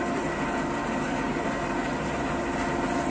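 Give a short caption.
Steady machine noise with a constant hum, loud and unchanging throughout.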